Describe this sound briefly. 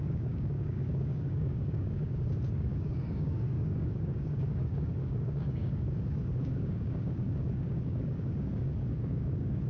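Jet airliner cabin noise in flight, heard at a window seat.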